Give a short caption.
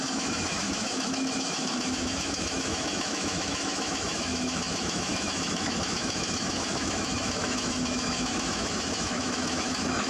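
Diesel engine of a Zoomlion ZE490EK-10 ripper excavator running steadily under load while its ripper shank tears into limestone.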